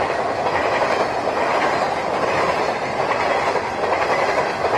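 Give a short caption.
Empty covered hopper cars of a freight train rolling past with a steady rumble and clickety-clack of wheels over the rail joints.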